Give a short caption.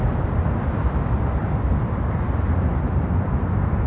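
Steady rumbling background ambience with a low hum and hiss, with no distinct events.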